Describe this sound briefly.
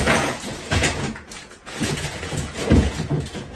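Clear plastic wrapping crinkling and rustling as it is handled, with a woman laughing softly.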